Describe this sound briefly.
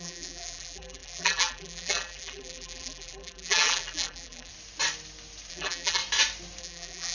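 Butter sizzling in a non-stick frying pan while sliced button mushrooms are scraped in off a cutting board and stirred with a spatula.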